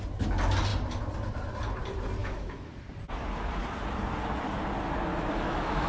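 Small old hotel lift running: a low rumble with rattles and clicks. About three seconds in, a sudden cut to a steady hiss of outdoor street noise.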